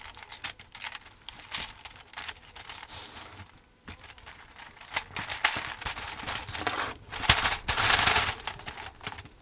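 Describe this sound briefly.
Small Christmas ball ornaments clicking and clinking against a wire star frame and against each other as they are pushed in one at a time.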